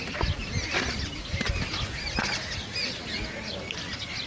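Birds chirping and twittering in the background, many short high chirps overlapping, with a few soft clicks or knocks. The sharpest knock comes about halfway through.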